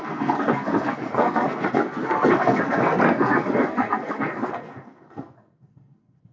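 Audience applauding, dense clapping that dies away after about five seconds.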